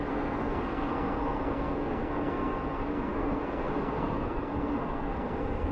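BNSF double-stack container train cars rolling past on a downgrade: a steady rumble and clatter of wheels on rail, with a faint steady whine running through it.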